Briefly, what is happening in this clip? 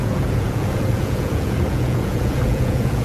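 Steady low drone of a cargo ship's engines on deck while the ship is under way.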